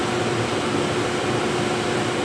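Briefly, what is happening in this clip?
Steady drone of running printing-plant machinery.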